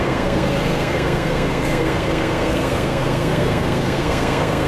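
Steady city street background noise: a low, even hum of distant traffic.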